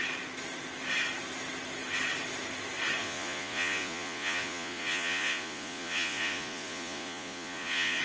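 Hot air rework gun blowing: a steady airy hiss over a low hum, swelling about once a second, while it heats a component on a laptop motherboard to lift it off with a vacuum pickup pen.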